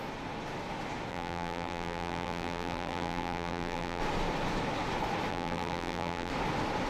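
Bowling-lane machinery running: a steady rumble with a constant hum, swelling slightly about halfway through.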